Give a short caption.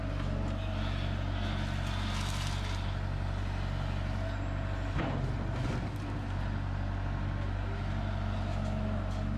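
Diesel engine of a Sumitomo S265F2 long-reach excavator running steadily under working load as the boom swings and digs.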